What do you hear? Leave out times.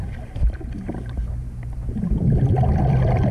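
Underwater sound: splashing as the camera goes under.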